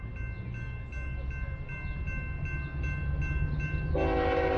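A train rumble grows louder under a bell dinging steadily about two and a half times a second. About three and a half seconds in, the bell stops and a locomotive air horn starts one long, loud blast.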